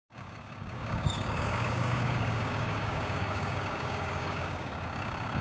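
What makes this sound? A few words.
diesel engine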